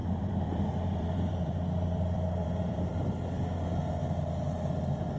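Skid-steer loader's engine running steadily close by, a constant low hum with overtones that comes in abruptly just after the start.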